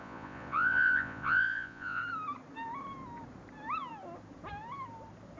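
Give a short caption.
Forty-day-old beagle puppies yelping and squealing as they play-fight.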